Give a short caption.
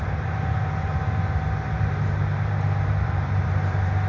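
Large mining dump truck's diesel engine running steadily with a low hum while its raised dump body is lowered.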